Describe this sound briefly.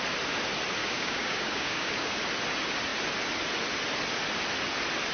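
Steady rush of a mountain river running over rocks, with water spilling over a concrete weir.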